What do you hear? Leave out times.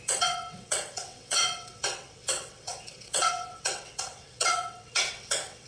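A ping-pong ball rallied across a wooden table with a frying pan as a bat.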